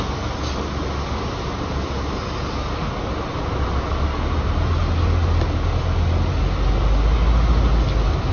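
Volvo B5TL double-decker bus's four-cylinder diesel engine running with a deep rumble, heard from inside on the upper deck. The rumble grows louder from about halfway through as the bus picks up speed.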